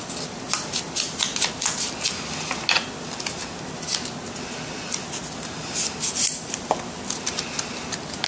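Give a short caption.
A paper leaf cut-out being crinkled by hand and dabbed with a small ink pad.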